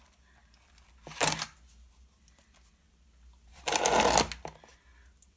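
Two bursts of rustling handling noise: a short one about one and a half seconds in, and a longer, louder one about four seconds in, with quiet between.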